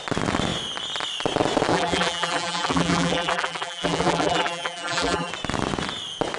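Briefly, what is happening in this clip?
Fireworks display.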